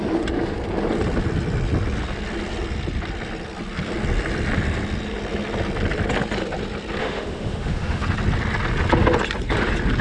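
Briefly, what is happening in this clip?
Wind rushing over the camera microphone, with the tyres of a Specialized Stumpjumper mountain bike rolling fast over a dirt trail. Frequent short knocks and rattles come from the bike as it runs over bumps on the descent.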